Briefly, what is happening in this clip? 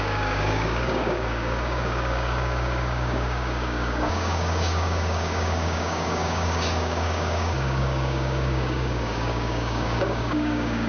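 Engine of a Manitou truck-mounted telescopic forklift running steadily while its boom lifts a cage of gas bottles.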